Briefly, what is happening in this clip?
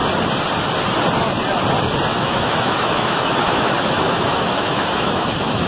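Steady rushing hiss of compressed air from a shop air line.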